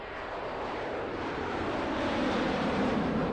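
Loud rushing noise, swelling over the first two seconds and then holding steady.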